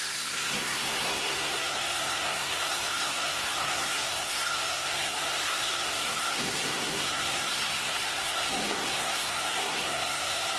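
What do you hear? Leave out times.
Power saw running steadily while cutting 2x4 lumber down to six-foot lengths.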